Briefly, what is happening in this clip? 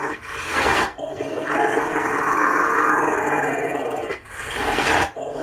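A Rottweiler's rumbling, growl-like 'purr'.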